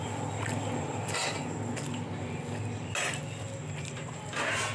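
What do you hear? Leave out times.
A person eating by hand close to the microphone: chewing and lip smacks, with a few short sharp sounds spaced through.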